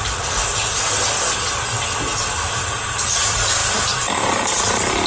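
Aerosol spray deodorant hissing for about a second and a half near the end, followed by a sharp click. Underneath is the steady hiss of running water.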